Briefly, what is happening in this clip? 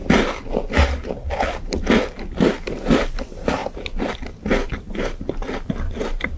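Close-miked eating: a person bites into and chews crunchy chocolate balls, with rapid, irregular crunches and wet chewing clicks going on all the way through.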